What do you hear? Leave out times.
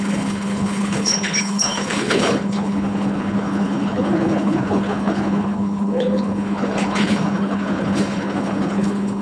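Industrial lockstitch sewing machine stitching a fabric face mask over a steady electric hum, with a few sharp clicks and short clattery bursts.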